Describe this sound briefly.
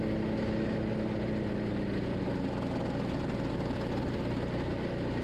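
Tecumseh Snow King 5 hp single-cylinder engine of a Craftsman 522 two-stage snowblower running steadily. The auger drive is engaged and released a few times.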